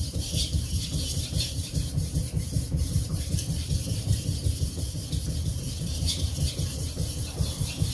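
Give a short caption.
A VG10 steel kitchen knife blade being stroked back and forth on an Arashiyama 6000-grit finishing water stone: a steady, even rasping rub in quick, regular strokes.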